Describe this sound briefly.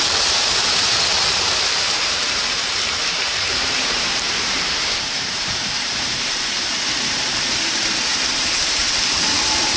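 O gauge three-rail model trains running on the layout: a steady rolling hiss and rumble of wheels on track with a low motor hum underneath.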